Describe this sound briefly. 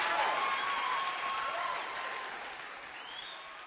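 Crowd applauding, with a few voices calling out over the clapping, fading away steadily.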